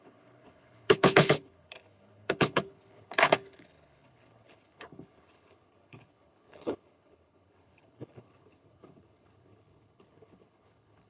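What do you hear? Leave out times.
Metal engine parts and hand tools clinking and knocking during work on an oil pump.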